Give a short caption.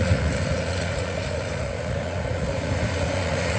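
A 2014 Bobcat S530 skid steer loader's diesel engine running steadily as the machine drives and turns.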